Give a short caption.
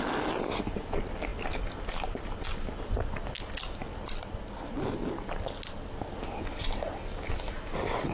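Close-miked eating: a person biting and chewing food, with many short sharp crunches and wet mouth clicks and a few longer, louder chewing sounds.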